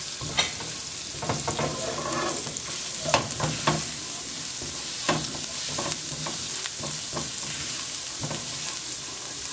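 Minced garlic sizzling in hot oil in a nonstick wok, stirred with a silicone spatula that knocks and scrapes against the pan every second or two.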